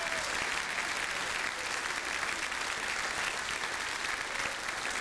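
Large audience applauding steadily, many hands clapping together.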